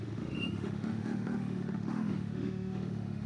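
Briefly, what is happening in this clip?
Honda Wave 125 underbone motorcycle, set up for trail riding, with its single-cylinder four-stroke engine running under load; the revs rise and fall in several swells. Knocks and rattles from the bike run through it.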